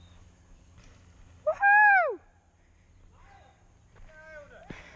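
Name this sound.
human voice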